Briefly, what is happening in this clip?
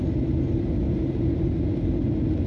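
Steady low rumble of engine and airflow noise inside the cabin of a Southwest Airlines Boeing 737 in flight.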